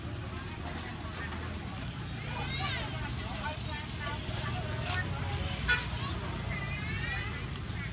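Busy outdoor market ambience: a steady low rumble of passing traffic under people's voices, one voice standing out about two and a half seconds in and again near the end.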